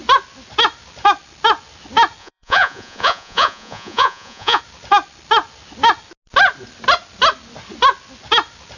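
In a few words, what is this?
animal calls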